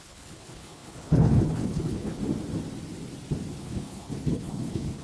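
Rain hissing, then about a second in a sudden loud thunderclap that rolls on as a low rumble, swelling and fading.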